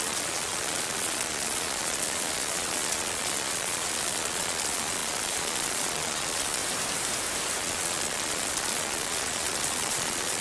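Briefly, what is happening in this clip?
Steady rain falling: an even hiss of water, with now and then a single drop ticking out.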